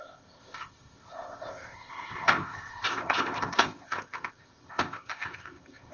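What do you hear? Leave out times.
Sharp plastic clicks and knocks as a CPU 12 V power cable connector is handled and pushed into its socket on a desktop motherboard inside a metal case.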